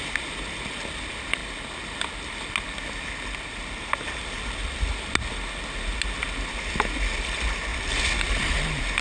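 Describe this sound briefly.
Whitewater rapids rushing past a kayak, picked up by a helmet-mounted camera, with sharp irregular clicks and taps throughout.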